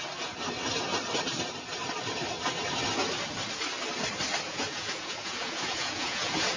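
Heavy hail pelting tin roofs and the ground: a loud, unbroken roar made of countless small rattling hits.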